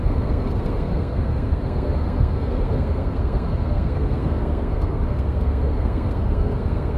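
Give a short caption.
Steady low rumble of a bus's engine and tyres, heard from inside the cabin while it drives along a mountain highway.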